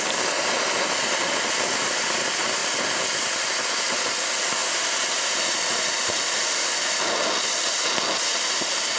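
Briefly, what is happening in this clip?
A fused battery of eighteen PyroArt Zwergenaufstand Category 1 firework fountains burning at once, giving a loud, steady hissing rush.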